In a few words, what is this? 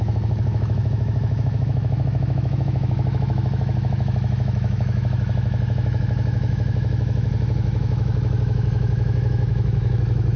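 motorcycle engine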